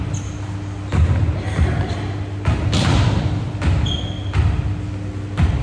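Volleyball hits during a rally: several sharp smacks of hands and forearms on the ball, about one to two seconds apart, echoing in a gymnasium hall.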